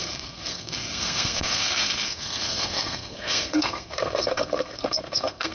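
Light clicks, taps and rustling from handling camp cooking gear and food, with one sharp click about one and a half seconds in and a busier run of taps in the second half, over a steady faint hiss.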